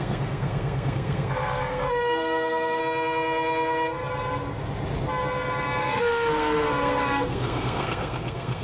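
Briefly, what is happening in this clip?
ALCo-type Indian Railways diesel locomotives running under power with a steady low engine chug.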